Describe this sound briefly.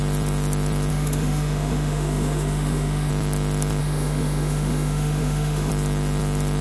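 Steady electrical hum and hiss on a nest camera's audio feed.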